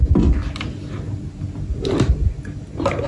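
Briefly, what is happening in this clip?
A silicone spatula scraping thick strawberry ice cream mixture out of a glass blender pitcher into a plastic container: faint, irregular scrapes and soft wet plops, with a few light knocks.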